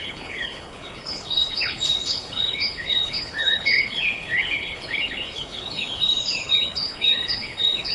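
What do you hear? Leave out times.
Small birds calling and singing in the open.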